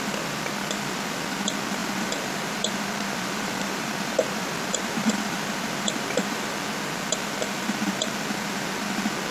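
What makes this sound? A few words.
computer mouse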